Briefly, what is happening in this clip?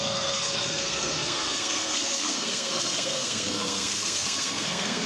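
Twin-engine turboprop airliner on final approach passing low overhead.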